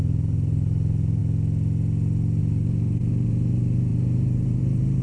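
Harley-Davidson motorcycle's V-twin engine running steadily as the bike is ridden at road speed.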